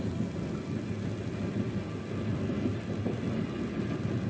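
Train running along the track, a steady low rumble heard from aboard.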